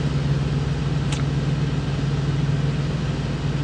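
Steady low hum of an idling diesel truck engine, heard inside the sleeper cab, with one faint click about a second in.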